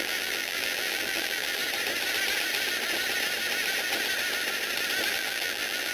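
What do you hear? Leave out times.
Lego Technic 8051 motorcycle's electric motor driving its plastic gear train and model engine, a fast, even clatter.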